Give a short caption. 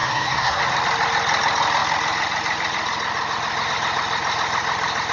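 Scania 113 truck's diesel engine idling steadily, heard close to its new chrome exhaust tip.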